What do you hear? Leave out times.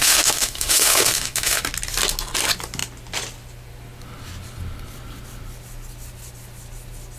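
The foil wrapper of a 2024 Bowman baseball jumbo pack being torn open and crinkled by hand.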